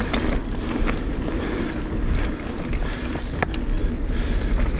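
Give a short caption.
Mountain bike riding down a dirt trail: tyres rolling over dirt and stones, with scattered sharp clicks and rattles as the bike goes over bumps, and a steady low wind rumble on the microphone.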